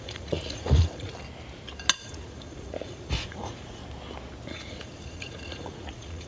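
Table eating noises: forks working in noodle cups and a plate being handled, giving scattered clicks and knocks, among them a low thump about a second in and a sharp click just after two seconds.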